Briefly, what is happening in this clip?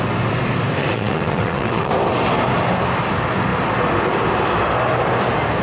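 Deep, steady rumbling and whooshing ambient soundscape of an immersive media-art installation, with a constant low hum beneath.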